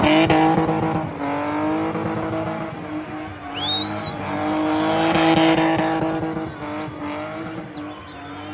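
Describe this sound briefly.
BMW E30's engine revving hard, its pitch rising and falling again and again as the car is spun in circles, with tyres squealing and skidding under wheelspin.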